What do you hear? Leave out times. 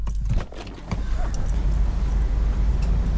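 Car keys jangling and clicking as the ignition is switched off and the key taken out.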